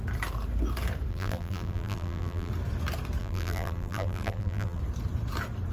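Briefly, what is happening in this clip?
Raccoons eating dry kibble from a bowl.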